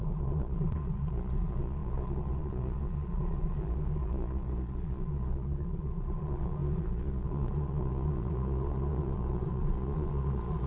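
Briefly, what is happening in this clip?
Wind buffeting the microphone of a GoPro Hero5 Session on a road bike riding at speed: a loud, steady low rumble.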